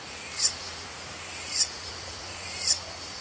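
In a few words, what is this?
animal call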